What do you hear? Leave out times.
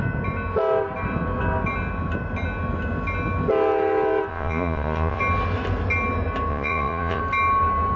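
CSX diesel locomotives rumbling past at grade crossings.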